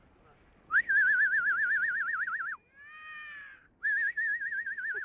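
A person whistling loudly in two long, fast-warbling notes, the first starting about a second in and the second about four seconds in. Between them comes a quieter, falling, wavering whistle.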